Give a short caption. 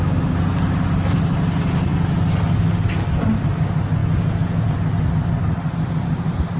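Ford E350 van's engine idling steadily, a low even hum.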